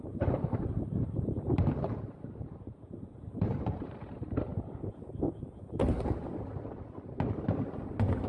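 Aerial fireworks shells bursting: about ten sharp booms, each trailing off in a rolling echo, the loudest a little past the middle.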